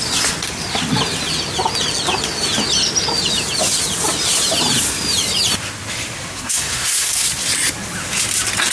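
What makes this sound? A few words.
aluminium foil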